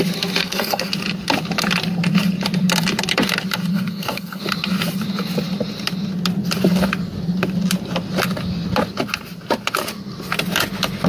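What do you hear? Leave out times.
Corrugated plastic pipes and their plastic clips in a car's engine bay being pushed and fitted into place by hand. There are scattered clicks, taps and rustles throughout, over a low steady hum.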